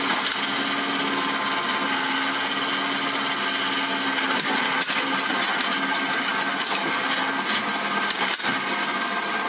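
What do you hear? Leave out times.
Doosan mini excavator's diesel engine running steadily under load while it works its boom to climb onto a dump truck bed.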